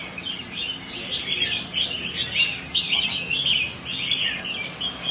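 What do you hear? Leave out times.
Several caged songbirds singing over one another in quick, overlapping chirping phrases without a break, with a faint low hum underneath.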